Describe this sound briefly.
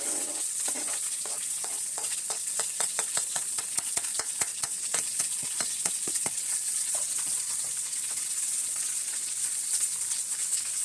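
A pot of oxtails with celery and green peppers sizzles steadily on the stove.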